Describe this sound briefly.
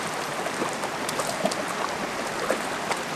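A hooked trout splashing in the shallows at the lake's edge as it is brought in and landed: a scatter of small, sharp splashes over a steady background hiss.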